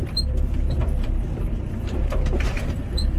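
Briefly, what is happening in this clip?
Doosan DX55 mini excavator's diesel engine running, heard from the cab, rising and easing with the hydraulic load as the bucket pushes soil into a trench, with scattered light ticks of rain on the cab glass.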